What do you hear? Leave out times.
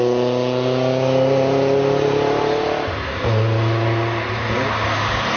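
Porsche 911 GT cars' flat-six engines driving past one after another under power, the engine note rising and falling with the revs and gear changes.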